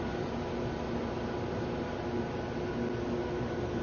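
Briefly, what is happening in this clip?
Steady hum of a machine shop, machinery and ventilation running, with a few steady tones in it.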